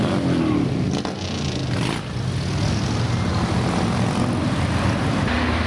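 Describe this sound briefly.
Harley-Davidson V-twin motorcycles rumbling as they ride slowly past one after another, mixed with passing car traffic.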